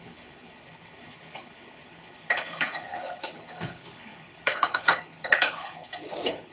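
Kitchen utensils clattering against cookware: a run of metal clinks, knocks and scraping that starts about two seconds in, after a quiet start.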